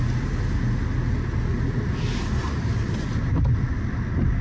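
LaserWash 360+ touchless car wash running: a steady low rumble, with a sharp knock about three and a half seconds in and a softer one shortly before the end.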